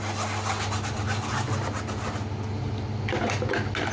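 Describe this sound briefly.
Wire whisk scraping and clicking against a stainless steel mesh sieve as lumpy batter is pushed through it.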